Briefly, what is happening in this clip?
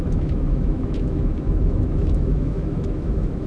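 Car driving slowly, a steady low rumble of engine and tyres on the road.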